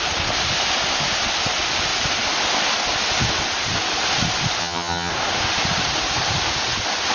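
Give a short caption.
A waterfall plunging down a rock face onto a shallow pool: a loud, steady rush of falling and splashing water, with irregular low buffeting on the microphone.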